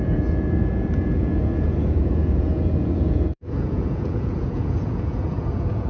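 Jet airliner in flight heard from inside the passenger cabin: a steady, loud drone of engines and rushing air, heaviest in the low rumble, with a faint high whine over the first two seconds. The sound breaks off for an instant about three and a half seconds in, then carries on unchanged.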